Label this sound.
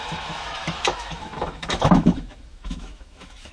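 heat gun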